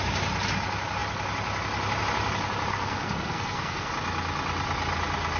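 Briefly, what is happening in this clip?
Sonalika DI 47 RX tractor's diesel engine running steadily at low road speed, heard from the driver's seat.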